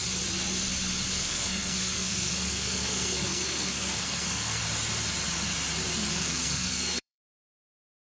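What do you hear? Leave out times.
Automatic oxy-fuel cutting torch cutting through steel plate.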